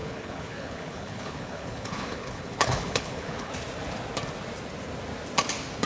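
Badminton rackets striking a shuttlecock during a rally: a handful of sharp hits spaced roughly a second apart, over the steady hum of an indoor arena crowd.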